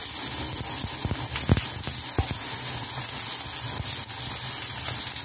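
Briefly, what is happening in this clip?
Minced-fish and tofu balls sizzling steadily as they pan-fry in oil.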